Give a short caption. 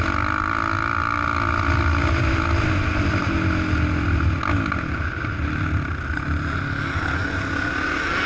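Sport quad's engine under hard throttle, revving up and easing off in pitch as it is ridden over a dirt track, with a few brief drops when the throttle is let off. Wind rushes over the microphone underneath.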